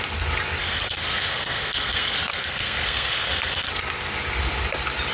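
Scattered, irregular soft clicks over a low rumble, with one sharper click about two and a half seconds in.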